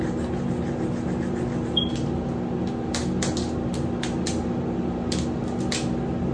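A steady hum in a small room, with light rustling and a scatter of short clicks and scratches in the middle part.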